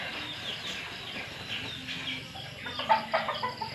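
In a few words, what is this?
chicken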